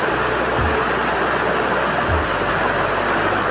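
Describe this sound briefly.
Fast mountain river rushing over rocks in rapids: a steady, even rush of water.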